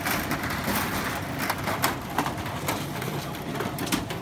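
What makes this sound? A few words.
construction machinery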